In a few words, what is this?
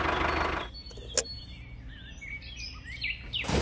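toy tractor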